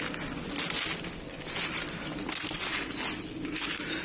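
Footsteps crunching on dry leaves and cut twigs, a few irregular steps.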